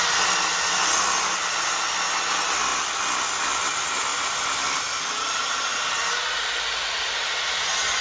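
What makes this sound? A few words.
saw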